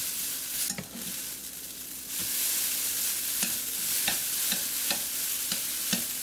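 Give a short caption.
Egg noodles sizzling in hot oil as they are pan-fried in a nonstick wok to crisp the noodle edges, with a wooden spatula and chopsticks tossing them in light clicks and scrapes.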